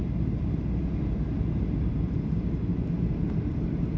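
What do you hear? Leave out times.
Steady low drone of a Boeing 737-800 in flight, heard inside the passenger cabin: engine noise and airflow over the fuselage, unchanging throughout.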